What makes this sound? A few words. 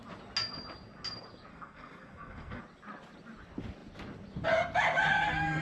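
farm fowl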